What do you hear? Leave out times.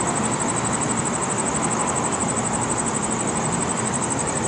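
Steady background hum of a city at night, even throughout, with a faint steady high-pitched buzz above it; no thunder is heard.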